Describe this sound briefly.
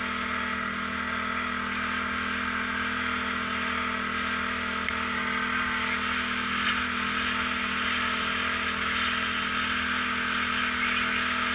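ATV engine running steadily while riding, a continuous even drone.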